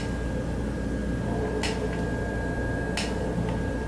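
Three sharp, separate clicks, with a fainter fourth near the end, over low room noise and a faint steady high tone: button presses stepping through the Clearview goggle module's setup menu.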